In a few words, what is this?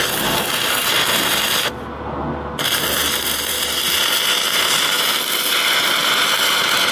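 welding arc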